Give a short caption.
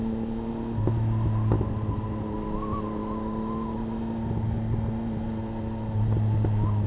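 Motorcycle engine under way.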